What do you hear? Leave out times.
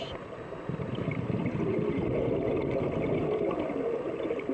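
Underwater sound of a scuba diver breathing through a regulator.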